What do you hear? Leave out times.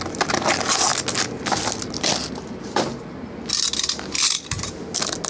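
Foil wrapping and plastic shrink wrap of a trading card box crinkling and tearing as they are ripped open and crumpled, with irregular sharp crackles and the clicks and scrapes of cardboard being handled.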